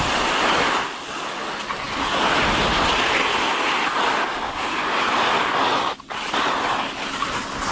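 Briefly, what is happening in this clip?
Wind rushing over the microphone: a dense hiss with low buffeting, swelling and easing in uneven gusts.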